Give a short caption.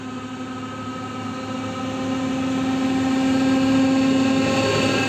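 Diesel locomotive of an approaching freight train, its engine drone growing steadily louder as it nears.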